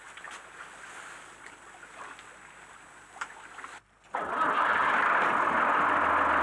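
A fishing boat's engine running steadily under way, loud, coming in abruptly about four seconds in. Before that there are only a few faint clicks and knocks of handling on deck.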